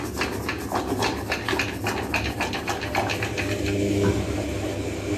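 Wooden dal masher churning boiled lentils inside an aluminium pressure cooker, making a fast, irregular run of light knocks and scrapes against the pot.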